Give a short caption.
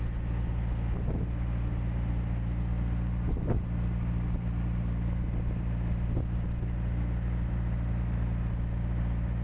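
Motorboat engine running steadily at an even speed, a low hum of several unchanging pitches over a constant hiss.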